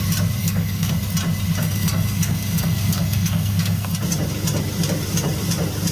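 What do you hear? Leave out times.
Screw-making machines running: a steady mechanical clatter of fast, dense clicks over a low hum.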